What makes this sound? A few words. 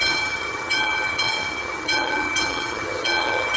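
crossing bell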